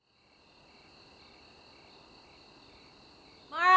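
Crickets chirping steadily and faintly after about half a second of silence. Near the end a loud, single pitched call cuts across them.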